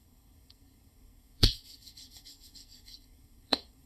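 Handling noise close to the microphone: a sharp click, then a rapid run of scratchy rubbing strokes for about a second and a half, then a second click near the end.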